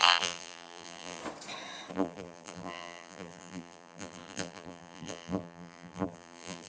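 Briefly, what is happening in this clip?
Metal clinks and scrapes of a tool and brass valve parts being handled at a tub/shower valve stem. The sounds are scattered and short.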